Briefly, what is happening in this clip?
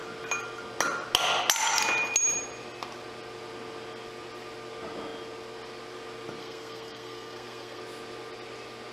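Hammer striking a punch to drive the upper bearing out of a Shimpo RK-2 pottery wheel's metal bearing housing.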